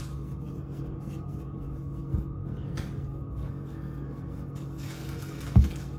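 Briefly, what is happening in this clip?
Soft rubbing of hands rolling dough on a floured countertop, faint over a steady low hum.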